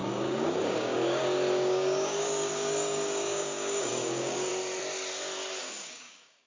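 Car engine revving up and held at high revs, with a dip about four seconds in, then fading out near the end. A thin whine rises in pitch above it.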